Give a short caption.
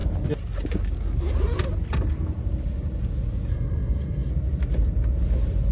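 Low, steady rumble of a boat's engine running.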